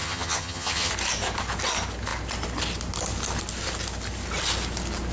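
Metal hand tools (small adjustable wrench, service wrench, reamer, torch tips) being slid into a fabric magazine pouch: scattered light clicks and clinks with fabric rustling.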